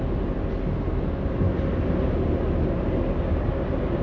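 Steady low rumble of a passenger ferry's engines under way, heard from on board, with a faint steady hum over it.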